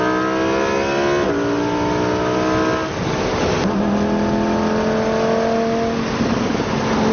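Lamborghini Huracán Performante Spyder's 5.2-litre V10 accelerating through the gears: the revs climb, drop with an upshift about one and a half seconds in, climb again, then ease off and settle to a steady cruise from about three and a half seconds in.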